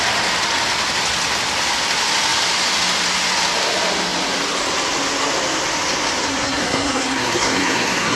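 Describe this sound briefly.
Lionel O-gauge Alco diesel toy train running on track.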